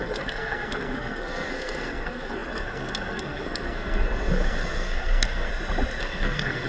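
Underwater ambience during a scuba dive: a steady muffled hiss with scattered faint clicks. From just past halfway it turns into a louder, low bubbling rumble, the sound of a diver's exhaled regulator bubbles.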